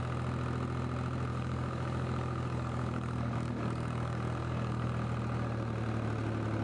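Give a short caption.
IHC 383 tractor's three-cylinder diesel engine running steadily as the tractor drives along.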